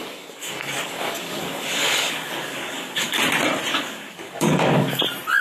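Clatter and rustling as a feed cup is handled against a wire-mesh bird cage: a sharp click about half a second in, then knocking that is loudest a little before the end. A bird chirps once, briefly, near the end.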